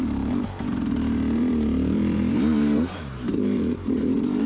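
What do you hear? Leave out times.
Two-stroke dirt bike engine revving up and down over and over as the rider works the throttle over rough trail.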